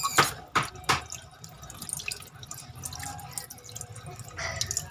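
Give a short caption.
Water dripping at a sink: irregular plinks and small clicks, with soft handling noises in between.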